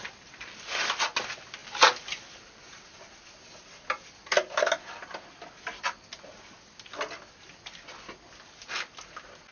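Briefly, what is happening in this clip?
Hand-tool work on ceramic tile and mortar: scattered knocks, clicks and scrapes.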